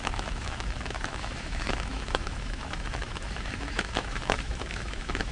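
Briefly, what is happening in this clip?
Rain falling steadily, with drops tapping on a clear plastic umbrella overhead: many sharp, irregular taps over a constant hiss.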